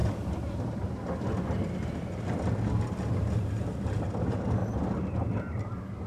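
Expedition Everest roller coaster train rolling along its track: a steady low rumble of the wheels on the rails, with faint clacks now and then.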